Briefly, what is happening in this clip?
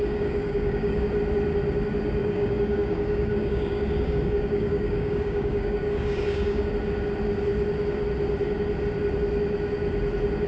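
Steady mechanical room hum with one constant mid-pitched tone, like a ventilation unit or fan running.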